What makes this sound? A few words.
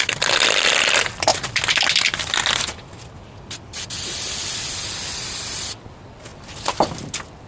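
tape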